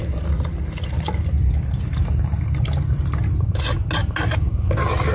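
Liquid poured from a bowl into a pot of soup, trickling and dripping as the bowl is emptied. About three and a half seconds in come a few sharp taps in quick succession.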